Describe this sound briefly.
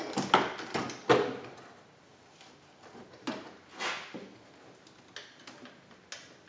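Plastic clicks, snaps and knocks as a car door's interior trim pieces and window switch panel are pried loose with hand tools: about a dozen sharp, irregularly spaced sounds.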